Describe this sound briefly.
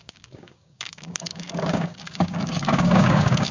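Hard conical snail shells clicking and clattering against each other as hands rake and sort through a pile of them.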